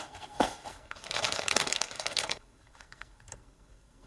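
LEGO plastic pieces handled and pressed together: a couple of sharp clicks, then about a second and a half of dense clicking and rubbing, then only faint ticks.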